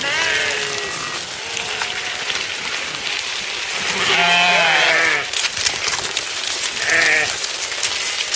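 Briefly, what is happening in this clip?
A flock of sheep and goats bleating as it walks: about four wavering bleats.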